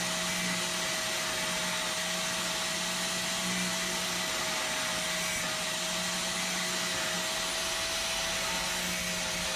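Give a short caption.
Small Black+Decker cut-off tool running steadily with a constant high motor whine as its thin wheel grinds down protruding aluminum edges.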